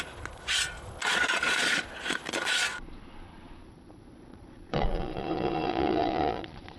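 Hand-forged steel pickaxe digging into dry, stony soil: a run of scraping, crunching strokes as dirt and stones are loosened, then, after a short pause, one sharp strike about four and a half seconds in, followed by a ringing tone lasting over a second.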